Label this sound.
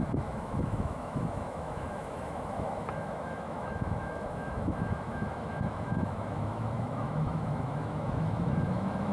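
train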